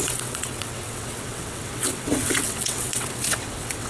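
Stiff, clay-like marshmallow slime squeezed and folded between the fingers, giving quiet scattered clicks and crackles: a few just after the start and a denser run about two seconds in.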